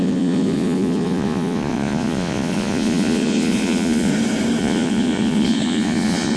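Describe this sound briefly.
A pack of pro stock dirt-track race cars running together around the oval, their many engines blending into a loud, steady drone.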